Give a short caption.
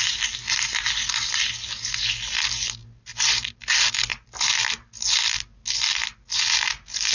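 Paper cup rubbed and scratched against the microphone, giving a crinkly, papery scratching.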